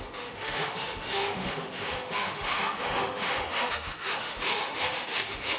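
Hand file being stroked repeatedly along the edge of a sheet-steel panel clamped in a vise: a steady rhythm of rasping strokes.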